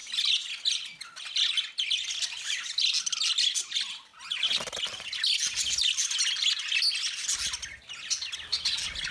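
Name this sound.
budgerigar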